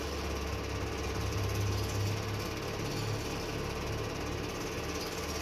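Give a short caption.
Steady fast mechanical clatter and hum of a running film projector.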